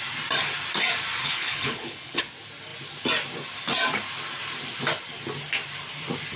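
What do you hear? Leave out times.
A metal spatula scrapes and clinks irregularly against a steel wok as pork and string beans are stir-fried, over a steady frying sizzle.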